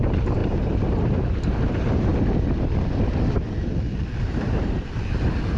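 Wind rushing over a GoPro's microphone at downhill riding speed, mixed with the steady rumble and occasional rattle of a Commencal Supreme DH29 downhill mountain bike running over the trail.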